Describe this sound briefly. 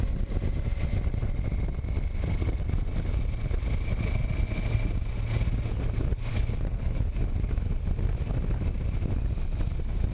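Motorcycle riding at steady speed, a constant rumble of wind on the microphone mixed with the engine, and a faint high whine that wavers up and down.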